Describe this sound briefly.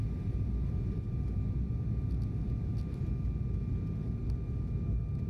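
Steady cabin roar of a jet airliner in flight: engine and airflow noise heard from inside the cabin, with a few faint steady whining tones above the low rumble.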